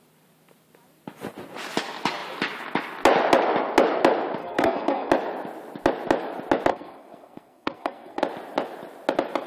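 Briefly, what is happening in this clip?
Fireworks going off in a rapid barrage of sharp bangs and pops over continuous crackling.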